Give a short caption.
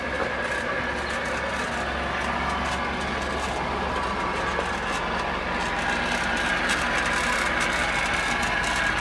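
A steady engine hum, like a motor idling.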